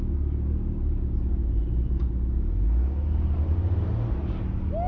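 Steady low rumble of a Jeep Cherokee XJ driving slowly, its engine and drivetrain running under light load. Near the end a short voice call cuts in, falling in pitch.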